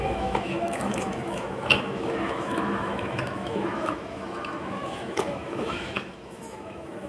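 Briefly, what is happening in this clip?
Close-up chewing of slate pencil chips in the mouth: scattered small crunches and clicks.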